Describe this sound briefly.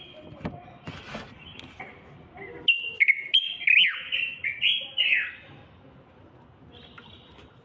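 Common bulbul singing: three bursts of fast, falling whistled notes.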